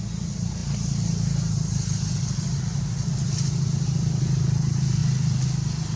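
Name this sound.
vehicle engine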